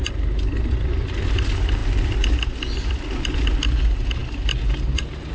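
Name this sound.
car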